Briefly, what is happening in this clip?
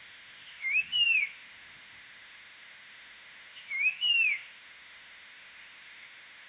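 Puff-throated babbler singing.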